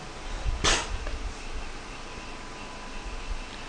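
A single short, sharp breath sound from the man about a second in, over a steady low room rumble.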